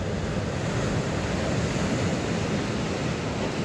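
Ocean surf washing against the shore, a steady rush of water, with wind on the microphone.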